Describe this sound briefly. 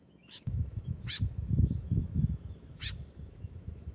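White-breasted woodswallows calling at the nest.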